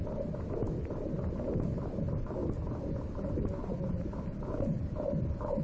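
Tent pegs being hammered into thin lake ice, heard underwater: sharp knocks, the loudest about once a second with many fainter ones between, some ringing with a falling pitch, over a steady low rumble. This is the noise that carries through the water and scatters the fish under the ice.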